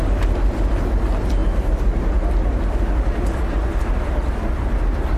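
Outdoor city street ambience: a steady low rumble of distant traffic and city noise, with a few faint ticks over it.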